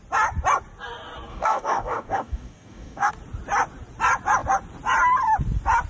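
Sulphur-crested cockatoo mimicking a dog: a long series of short, sharp barks, some coming in quick runs of two or three.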